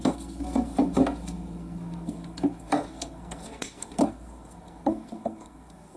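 Side cutters snipping through thin red and black wires: a string of separate sharp clicks, the sharpest a little past halfway, with small handling noises as the cut wires are moved about.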